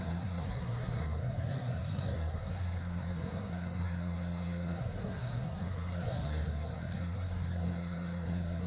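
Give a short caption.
Carlton SP7015TRX tracked stump grinder running steadily at working speed, its cutter wheel grinding into a stump.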